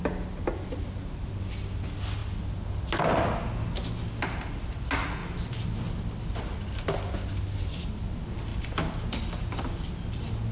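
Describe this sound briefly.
Scattered knocks and clicks of hand tools and metal parts being handled in a car's engine bay.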